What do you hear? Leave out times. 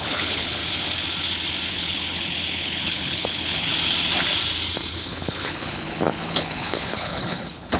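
Diesel farm tractor engines running steadily at a maize silage pile, a John Deere 6930 close by, while chopped maize spills from a tipping trailer onto the heap.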